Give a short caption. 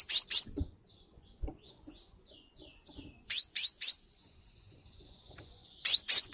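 Sunbird (kolibri sepah raja) calling.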